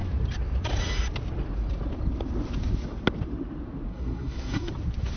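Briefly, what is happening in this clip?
Cordless drill-driver whirring in short bursts as bolts are taken out of a van's rear lamp, with sharp clicks and rattles of the parts being handled in between.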